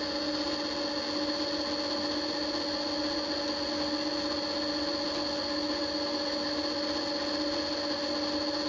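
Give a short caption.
Mini milling machine's brushless servo spindle motor running steadily, a constant hum with a thin high whine above it.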